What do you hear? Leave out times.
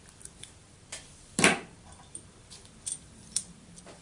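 Hand crimping pliers pressing bootlace ferrules onto the stranded conductors of a 3 × 1.5 mm² cord: a run of faint, irregular sharp clicks and snaps from the tool's jaws.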